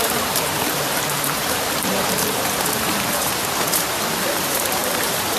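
Steady pattering and splashing of water, with many small sharp drips and splashes.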